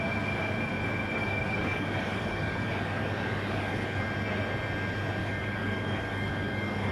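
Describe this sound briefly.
Stansted Express electric train running, heard from inside the passenger carriage: a steady rumble with a hum and a thin, steady high whine.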